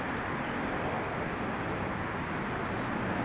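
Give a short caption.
Jet engines of an Airbus A320-family airliner running during its landing rollout on a wet runway: a steady rushing noise that swells and eases slightly, mixed with gusty wind on the microphone.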